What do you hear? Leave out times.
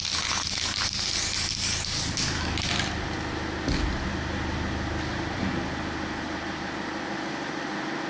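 Aerosol spray-paint can hissing in a long spray, sputtering and crackling, after a sharp click.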